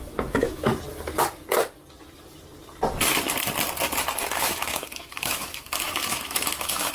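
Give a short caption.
Cooking at the stove.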